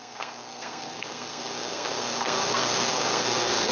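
A pause filled by room tone: a steady hiss that slowly grows louder, with a few faint light clicks from hands handling things at a wooden lectern.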